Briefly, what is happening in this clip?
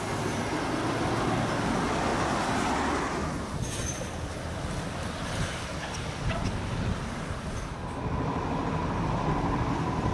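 Scania and Volvo articulated lorries driving past one after another, diesel engines running and tyres humming on the road.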